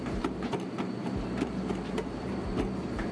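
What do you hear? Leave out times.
Steady commercial-kitchen background noise: a constant machine hum with a thin high whine running through it, and scattered light clicks and clatters.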